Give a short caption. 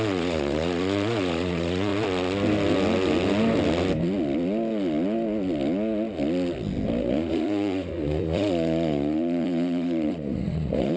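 Motocross dirt bike engine revving hard and dropping back again and again as the rider accelerates, shifts and brakes, with wind rushing over the onboard camera.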